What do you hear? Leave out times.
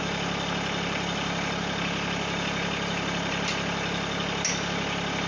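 Mahindra eMax 20S compact tractor's three-cylinder diesel engine idling steadily.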